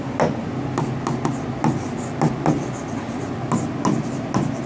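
Stylus tip tapping and clicking on the glass of an interactive touchscreen display while handwriting an equation: light, irregular ticks, about two or three a second.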